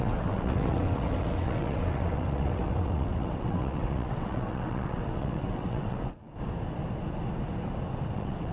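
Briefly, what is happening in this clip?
Steady road traffic noise.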